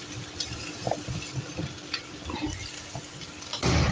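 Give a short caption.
Steel spoon stirring and scraping shredded chicken and onions in an aluminium karahi, with a soft sizzle of frying on a lowered flame and light scattered clicks.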